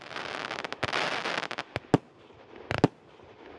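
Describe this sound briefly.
A 40 mm, 48-shot firework battery firing in sequence.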